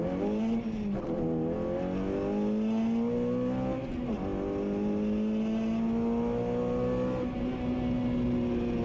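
Honda Civic Type R's 2.0-litre four-cylinder i-VTEC engine, with aftermarket intake and exhaust, heard from inside the cabin accelerating hard. Revs climb and drop sharply twice at gear changes, about half a second in and again about four seconds in, then build slowly in the higher gear and ease off near the end.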